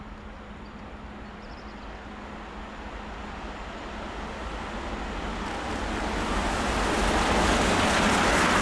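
SNCF 241 P 4-8-2 steam locomotive and its train of coaches approaching and passing close by, the noise building steadily to its loudest near the end, with a fast rhythmic clatter coming in as it draws level.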